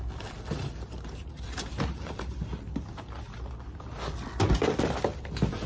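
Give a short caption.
Rustling and crackling of dry leaves and paper yard-waste bags.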